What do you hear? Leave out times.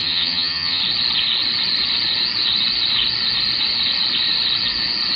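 Radio noise from a Stryker 10-meter transceiver's speaker: a steady, high-pitched squealing hiss that wavers throughout. It is an odd signal drifting across the 11-meter band, the kind most people would class as atmospheric noise.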